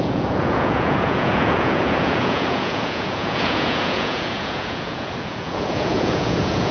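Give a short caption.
Sea waves breaking and washing up a beach.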